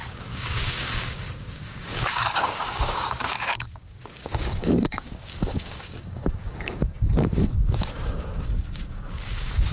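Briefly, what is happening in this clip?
Dry straw and stubble rustling.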